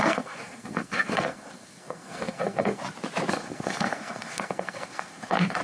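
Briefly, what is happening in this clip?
Cardboard game box being handled.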